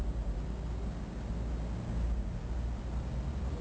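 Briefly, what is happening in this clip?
Steady low rumble with a hiss over it: air from the running wall fans buffeting the microphone.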